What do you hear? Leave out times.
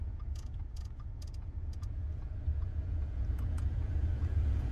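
Audi A4's climate-control blower fan blowing air over a steady low engine-idle rumble in the cabin.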